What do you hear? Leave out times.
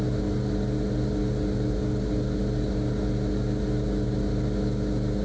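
1970 Chevrolet C50 dump truck's engine running steadily at a constant road speed, heard from inside the cab, with an even, unchanging drone.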